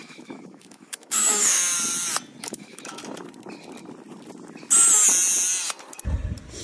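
Battery-powered press tool with MegaPress jaws running two press cycles, crimping MegaPress fittings onto black steel gas pipe. Each cycle is a motor whine of about a second whose pitch sags as the jaws close, with small handling clicks between them.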